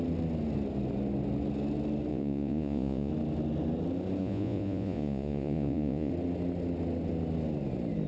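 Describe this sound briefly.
2015 Silver Dollar 20x8 airboat running under way, its engine and carbon-fibre propeller loud and steady, with the revs dipping and picking back up several times.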